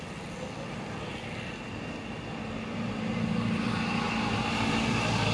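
A passenger jeepney's diesel engine approaching and passing close by. Its low hum and road noise grow steadily louder from about halfway through and are loudest near the end.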